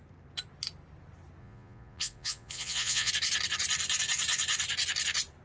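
A few light clicks, then a grey abrading stone ground back and forth along the edge of a flint biface in quick, rapid strokes for nearly three seconds, stopping abruptly. This is the edge being ground and rounded to prepare a strong striking platform before percussion thinning.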